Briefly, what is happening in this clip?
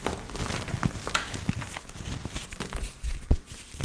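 Dried blocks of reformed holi colour powder being crushed, crumbling and crunching in a dense crackle. Three sharp snaps stand out, two close together early on and one later.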